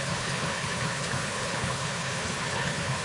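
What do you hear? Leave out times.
AKDY 30-inch stainless steel wall-mount range hood's exhaust blower running steadily at its maximum 760 CFM setting: an even rush of air with a low hum underneath.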